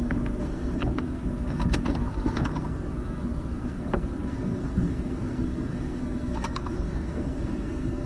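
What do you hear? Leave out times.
Steady low rumble of wind and water around a fishing kayak, with scattered sharp clicks and knocks of gear being handled.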